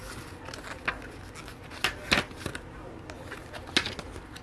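Pages of a paper CD booklet being turned by hand: several short paper flicks and rustles at irregular intervals.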